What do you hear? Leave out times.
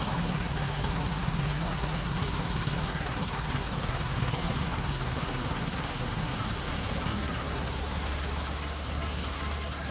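Toro riding mower's engine running steadily, test-run after a new mower deck belt has been fitted.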